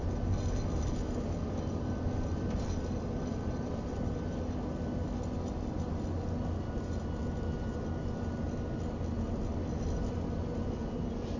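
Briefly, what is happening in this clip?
Volvo B7TL double-decker bus heard from inside while under way: steady engine and road rumble with a whine from its Voith automatic gearbox.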